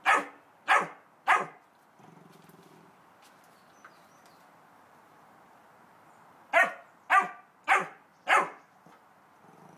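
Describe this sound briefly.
Newfoundland puppy barking in short, sharp, high barks in three runs.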